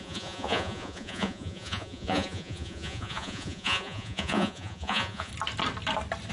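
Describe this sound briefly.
Long metal ladle stirring chunks of beef and bone in a large aluminium pot, scraping and clanking against the pot's side at irregular moments, with the meat cooking in its juices. A steady low rumble runs underneath.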